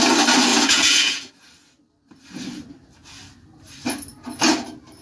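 Steel kitchen utensils being handled during washing-up: a loud rushing scrape lasting about a second and a half, then a few clinks and two sharp clanks near the end.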